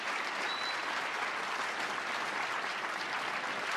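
Large audience clapping steadily: a dense, even patter of many hands.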